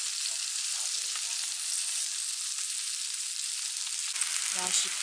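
Chopped kimchi sizzling as it fries in a grill pan, a steady hiss. Near the end a few light clicks come from the scissors and tongs cutting it up in the pan.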